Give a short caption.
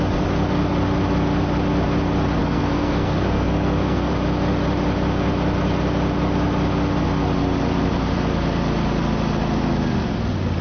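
Gator Tail GTR40XD surface-drive mud motor pushing a jon boat at a steady cruising speed.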